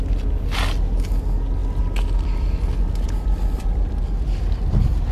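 Steady low rumble of wind buffeting the microphone, with a brief swish about half a second in as a baitcasting rod is cast out over the water.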